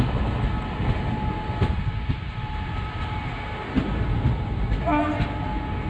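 Indian Railways passenger coach running at speed, heard from an open coach door: a steady low rumble of wheels on rail with scattered clicks over rail joints and rushing air. A brief pitched tone sounds about five seconds in.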